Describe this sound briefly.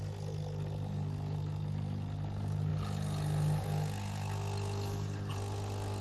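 Krups Nespresso capsule machine's pump buzzing steadily as it forces hot water through the capsule to brew a full cup, with coffee pouring into the mug.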